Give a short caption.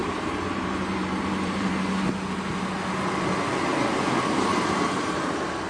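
Case IH tractor towing a digestate tanker approaches and passes.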